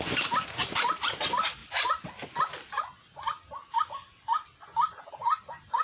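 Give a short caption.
White-breasted waterhen calls.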